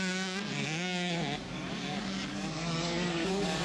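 65cc two-stroke mini motocross bikes running at high revs, the engine note dropping briefly and climbing again about one and a half seconds in as the throttle is worked.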